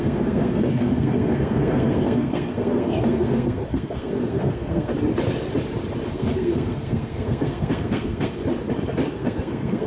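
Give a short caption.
Indian Railways passenger train running at speed, heard from the open doorway of a coach: a steady rumble of wheels on rail with clickety-clack over the rail joints.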